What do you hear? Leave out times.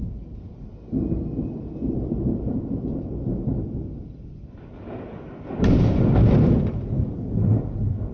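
Thunder rolling in long low rumbles that swell and fade.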